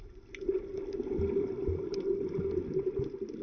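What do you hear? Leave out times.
Underwater sound picked up by a camera below the surface: a steady low hum over water noise, with scattered faint clicks and crackles.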